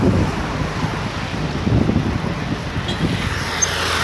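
Wind buffeting a phone's microphone in low rumbling gusts, strongest near the start and again about two seconds in, over road traffic passing on a city avenue.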